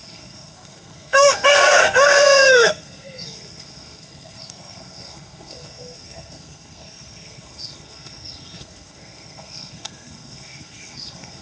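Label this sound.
rooster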